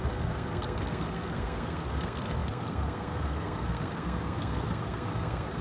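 Road vehicles idling in a low, steady engine rumble while traffic is held at a railway level crossing.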